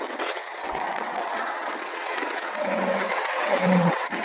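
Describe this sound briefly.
Diesel semi-truck, a Freightliner Cascadia tractor pulling a dry van trailer, passing close on a highway.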